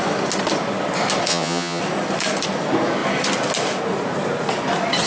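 Assembly-line ambience with a dozen or so sharp scattered clicks and taps from parts being handled and fitted on a motorcycle. Near the end, a power screwdriver starts up and runs with a steady high whine.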